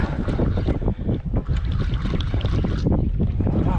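Wind buffeting the microphone on a boat at sea, a steady, loud low rumble over the noise of the open water.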